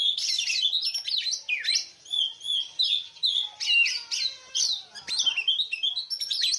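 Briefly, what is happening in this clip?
Black-breasted oriental magpie-robin (kacer dada hitam) singing without pause: a fast, varied run of whistles, chirps and trills.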